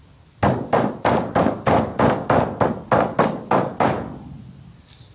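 Large hide-headed frame drum struck with a beater: about a dozen even beats at roughly three a second, starting about half a second in. The last beat is left to ring out.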